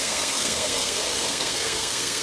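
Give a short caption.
Water pouring out of a gutter downspout and splashing into a plastic water bowl.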